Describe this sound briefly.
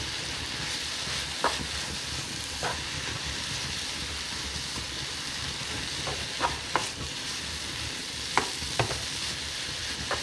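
Mushrooms and spinach sizzling in a hot frying pan while a spatula stirs them, with scattered sharp clicks of the spatula against the pan.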